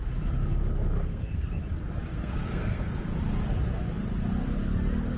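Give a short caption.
Street traffic noise: a steady rumble of passing cars and scooters, with faint voices of people on the pavement.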